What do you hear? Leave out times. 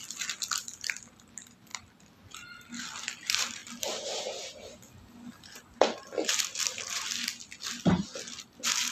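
Paper burger wrapper crinkling and tearing in irregular bursts as a burger is unwrapped, along with biting and chewing of the burger.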